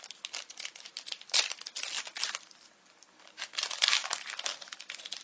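Foil wrapper of a Pokémon card booster pack crinkling as it is handled and torn open, crackling throughout with two louder bursts about two seconds apart.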